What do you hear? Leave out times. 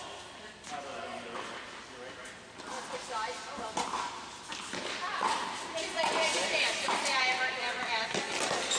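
Tennis balls struck by rackets and bouncing on an indoor hard court, the sharp hits echoing in the large hall, over players' voices.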